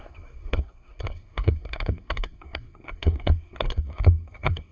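Footsteps on dry, gravelly dirt with the walker's gear rattling and knocking, an uneven run of two to four sharp knocks a second.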